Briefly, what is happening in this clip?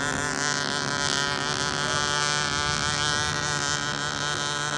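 Small two-stroke control-line model airplane engines running at a high, steady pitch that wavers as the planes circle.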